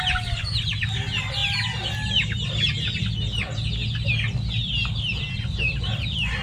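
A flock of young gamefowl chickens peeping and clucking nonstop, many short, high, downward-sliding chirps overlapping.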